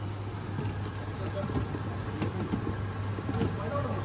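Steady low hum of food-stall kitchen equipment and ventilation, with people chattering in the background and a few light clicks of utensils.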